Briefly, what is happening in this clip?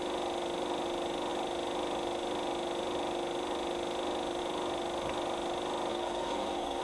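Steady, unchanging mechanical drone with a constant hum, no breaks or changes in level.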